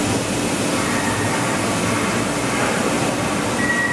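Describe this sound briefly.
Mazak Megaturn vertical turning center running through a pallet change, a steady machine hiss and hum as the pallet carrying the chuck shuttles into the machine.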